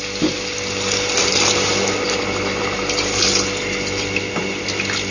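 Water pouring steadily from a glass jug into a stainless steel pot of frying tripe in tomato sauce, with a light knock about half a second in. The water is being added to make the sauce so the stew can simmer.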